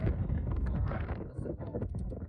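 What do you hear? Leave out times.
Wind buffeting the microphone, a heavy low rumble.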